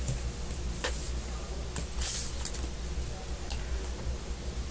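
Fleece fabric being handled and laid out at a sewing machine: soft rustling and a few scattered light clicks over a steady low hum.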